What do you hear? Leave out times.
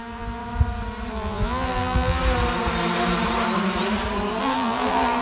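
ZLRC SG906 Pro 2 quadcopter's four propellers and motors running with a multi-toned whine whose pitch wavers as the drone manoeuvres.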